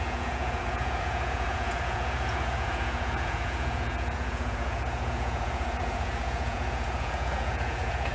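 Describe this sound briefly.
Loram rail work train's diesel engines running with a steady low hum.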